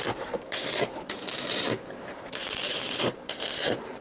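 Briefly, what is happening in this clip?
Electric arc welding on steel: after a quieter stretch with a faint steady hum.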